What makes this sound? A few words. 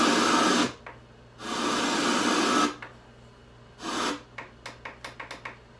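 radio static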